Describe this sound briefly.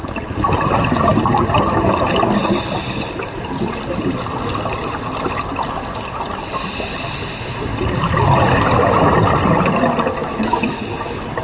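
Scuba diver breathing through a regulator underwater.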